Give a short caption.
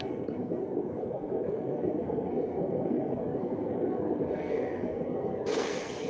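Steady machine drone.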